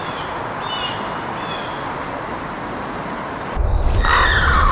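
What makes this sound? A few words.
crow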